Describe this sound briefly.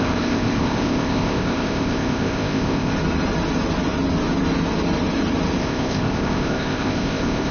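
A concerto of five rope-swung church bells tuned to E-flat major (E♭3, F♭... F3, G3, A♭3, B♭3), heard from the rope chamber below. The overlapping bell tones run together into a steady, dense wash with no single strokes standing out.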